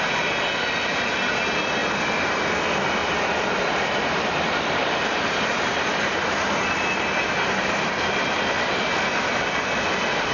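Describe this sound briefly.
Freight train cars rolling past at speed: a steady rumble and clatter of steel wheels on rail, with thin high-pitched wheel squeal coming and going.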